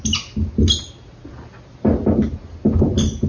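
Dry-erase marker squeaking on a whiteboard in two quick runs of short strokes as letters are written.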